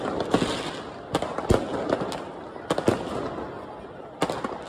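Aerial fireworks shells bursting overhead: about six sharp, loud bangs at irregular intervals, with crackling between them.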